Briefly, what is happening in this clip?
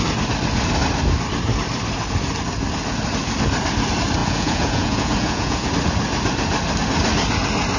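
Eicher 241 tractor's single-cylinder air-cooled diesel engine running steadily under load, with the fast clatter of its front-mounted reaper cutting standing wheat.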